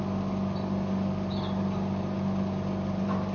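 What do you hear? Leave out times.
Steady low machine hum, with faint short high chirps now and then and a few light clicks.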